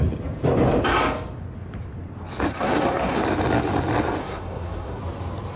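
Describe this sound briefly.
Udon noodles being slurped from a bowl.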